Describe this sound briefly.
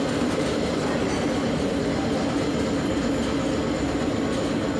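Steady mechanical drone with a constant low hum, unchanging throughout.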